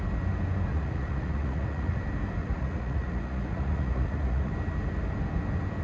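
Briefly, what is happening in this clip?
Walt Disney World Mark VI monorail train running at speed, heard from inside a car: a steady, even rumble of the drive and running gear under a thin, constant high whine.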